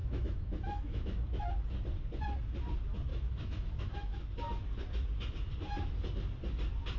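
Running noise inside a moving passenger train carriage: a loud, steady low rumble with continual rattling and clicking. Short high-pitched squeaks come every second or so.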